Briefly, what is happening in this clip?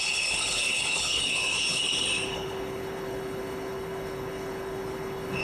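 Intermodal freight train of pocket wagons loaded with semi-trailers rolling slowly past, its wheels squealing in a chorus of high-pitched tones.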